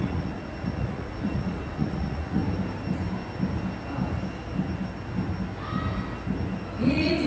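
A man preaching in a church, his voice muffled and echoing through the PA system over a low rumble, becoming clearer near the end.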